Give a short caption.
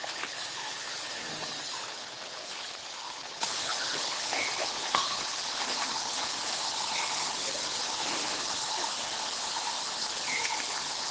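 Outdoor background.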